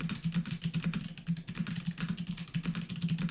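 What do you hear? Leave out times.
Fast typing on a 60% mechanical keyboard (DZ60 in a Tina-C case) with Kailh Box Navy clicky switches: a dense stream of really loud, sharp clicks, one per keystroke.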